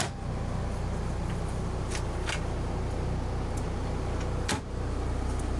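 Steady low machinery hum from the running motorhome. Over it, a sharp click sounds just after the start and another near the end, with a couple of fainter ticks between, from the mirrored medicine cabinet doors being handled.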